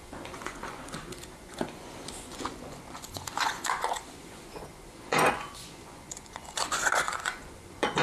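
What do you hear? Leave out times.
Ice cubes taken from a plastic ice tray and dropped into a stemmed wine glass.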